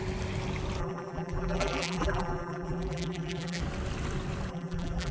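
Steady engine hum of a boat out on the harbour, one held tone over a low rumble, with water lapping and trickling against the rocky shore that swells a few times.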